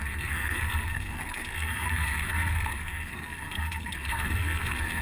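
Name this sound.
paddleboard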